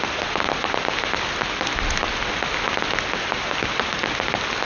Berlin: Vermessungspunkt Friedel- / Pflügerstraße - Klangvermessung Kreuzkölln ::: 19.09.2012 ::: 02:18
Berlin, Germany, 19 September 2012, ~02:00